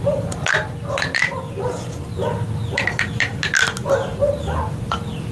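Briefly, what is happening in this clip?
Orange plastic pop tube fidget toy being stretched and squeezed.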